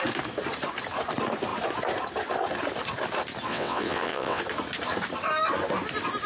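Goat kids jostling and feeding at a wheelbarrow of hay, with rustling and small knocks throughout and a short goat bleat about five and a half seconds in.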